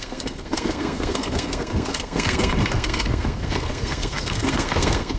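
Mountain bike riding fast down a dirt trail: wind rumbling on the camera microphone and tyre noise on the dirt, with frequent clicks and knocks as the bike rattles over bumps.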